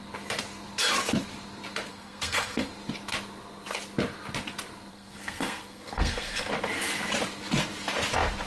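Scattered light knocks and rustles, about a dozen separate ones spread over several seconds, from someone moving about and handling things.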